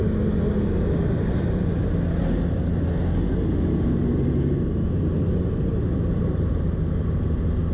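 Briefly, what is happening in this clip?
Semi-truck horns sounding over the steady low rumble of big-rig diesel engines.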